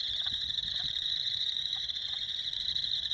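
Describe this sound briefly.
A dense chorus of many frogs calling at once in a spring breeding pond, their overlapping trills merging into a steady high-pitched din. Irregular low rumbles sit underneath.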